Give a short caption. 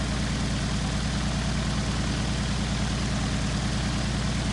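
UL Power UL520iS six-cylinder aircraft engine cranked and catching.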